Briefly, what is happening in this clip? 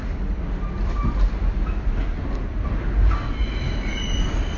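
R46 subway car running at speed, heard from inside the car: a loud, steady low rumble of wheels on rail.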